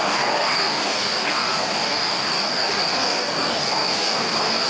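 Steady high-pitched drone of insects in forest, with a faint brief chirp about one and a half seconds in.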